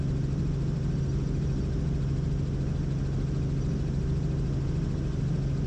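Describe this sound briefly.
Helicopter running steadily: a constant low drone of rotor and engine.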